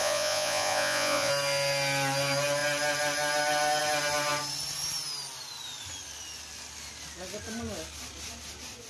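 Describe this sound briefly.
Angle grinder working the rusted steel body shell of a Vespa scooter: a steady high motor whine with the rasp of the disc on metal, its pitch sagging a little under load.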